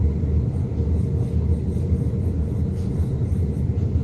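Paintbrush stroking acrylic paint onto a canvas panel: a soft, scratchy rubbing.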